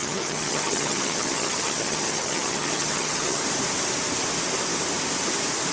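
Shallow mountain stream rushing and cascading over boulders, a steady, even rush of water.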